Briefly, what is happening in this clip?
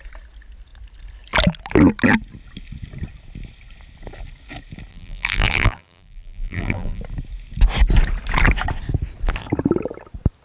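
Seawater sloshing and splashing around the camera at the surface, in several loud gushes.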